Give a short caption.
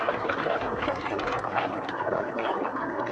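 Water trickling and bubbling steadily, a dense patter of small clicks.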